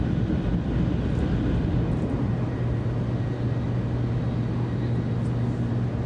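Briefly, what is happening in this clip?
Interior running noise of a 700 series Tokaido Shinkansen train at speed, a steady rumble with a constant low hum underneath.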